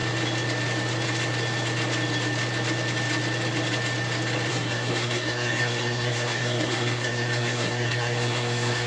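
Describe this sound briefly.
Metal lathe running steadily while machining a Stihl MS661 chainsaw piston: a constant motor hum with a thin, steady high whine over it.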